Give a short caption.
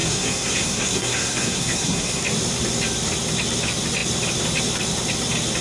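Small tabletop fountain trickling, water pouring from two bamboo spouts into a shallow glass bowl.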